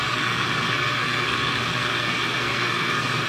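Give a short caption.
Metal lathe running steadily at about 1400 RPM, a steady whine made of several high tones, while a diamond triangle file is held against a glass test tube spinning in its collet to score it.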